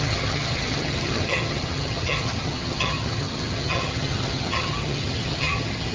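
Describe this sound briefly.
Water from a burst water main gushing and running across a road, a steady rushing hiss, with a low hum underneath.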